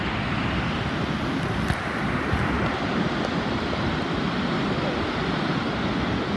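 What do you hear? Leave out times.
Steady wind buffeting the microphone, mixed with the distant rumble of big surf breaking.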